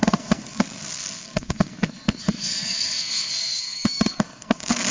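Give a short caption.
A 500-gram, 36-shot consumer fireworks cake firing its full sequence.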